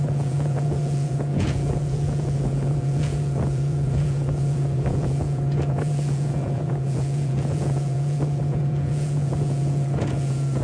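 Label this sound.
boat engine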